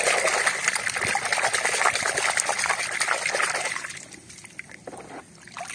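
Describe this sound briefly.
Water splashing and sloshing in a plastic tub as a hand scrubs a muddy toy under the surface.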